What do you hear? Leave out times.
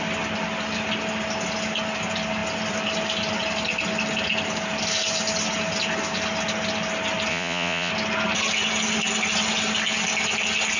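Rice-flour-coated mandeli fish sizzling and crackling in hot oil in a shallow frying pan.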